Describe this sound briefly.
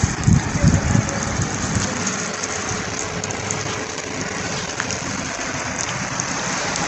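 Light rain falling, an even hiss with scattered ticks of drops.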